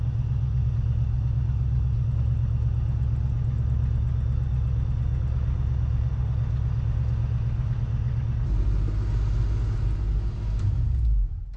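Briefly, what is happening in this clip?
The AMC 360 V8 of a 1986 Jeep Grand Wagoneer runs with a steady low rumble.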